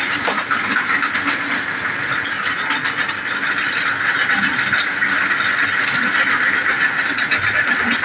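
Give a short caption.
Battery-powered Plarail toy locomotive running steadily around plastic track, its small motor and gearbox whirring, with a light clicking rattle from its wheels and the plastic wagons it pulls.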